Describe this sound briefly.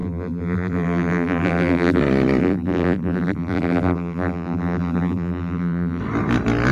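Quad (ATV) engines revving as they race round a dirt track, the pitch rising and falling with the throttle.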